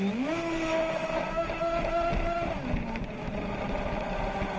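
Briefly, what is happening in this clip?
Brushless electric motor of a Proboat Miss Geico 29 RC catamaran whining, its pitch stepping up and down several times as the throttle is opened and eased, over the hiss of water along the hull.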